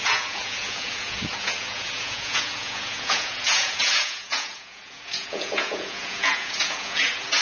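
Irregular sharp taps and knocks, a dozen or more, coming faster near the end, as corner clips are tapped into a window frame's corners with a hand tool.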